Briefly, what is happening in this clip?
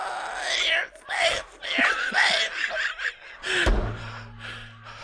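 Two men laughing helplessly, with strained, wailing, wheezing laughs and coughing.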